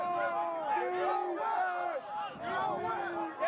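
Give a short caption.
Several sideline players shouting at once, with repeated drawn-out calls overlapping one another.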